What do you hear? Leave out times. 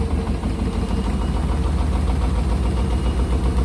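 Gorenje front-loading washing machine spinning up.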